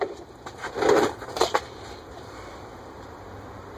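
A sharp click, then a few short knocks and clunks, loudest about a second in, from the plastic housing of a small inverter generator being handled and tipped on its side to drain its oil.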